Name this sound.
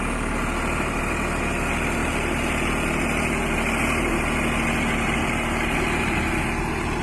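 tractor engine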